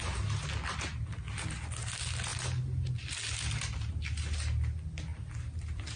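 Thin Bible pages being leafed through by hand: a run of irregular soft paper swishes and crinkles, the sharpest about three and a half seconds in, over a low steady hum.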